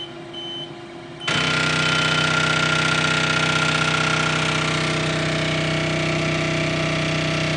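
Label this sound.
3D printer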